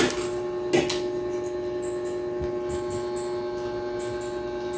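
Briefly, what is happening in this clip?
A metal ladle knocking and scraping against an enamel pot while broth is served.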